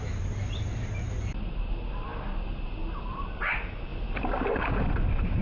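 A small bird bathing in a shallow stream pool, with a short splash about three and a half seconds in and a louder flurry of splashing about a second later. Faint bird calls come before them.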